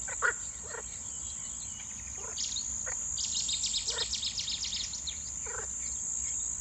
Neo Thronio coast, evening sounds - crickets, birds, frogs.
Coastal area with grasses. Corn bunting, Cettis warbler, crickets, frogs.